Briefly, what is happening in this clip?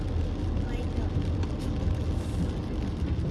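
Cabin noise of a Tata Punch driving on a wet road: a steady low rumble of engine and tyre noise, with hiss from the tyres on the wet surface.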